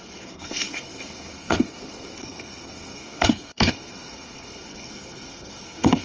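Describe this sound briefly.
Computer keyboard keys pressed one at a time while typing code.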